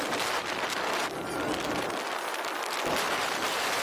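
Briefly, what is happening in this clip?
Wind buffeting the camera's microphone over the rumble of a steel roller coaster train running along its track at speed.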